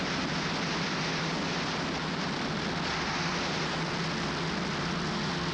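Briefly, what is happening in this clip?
Mercury Optimax two-stroke outboard running steadily at speed, its engine tone under a loud, even rush of wind and water from a bass boat hull planing across choppy water.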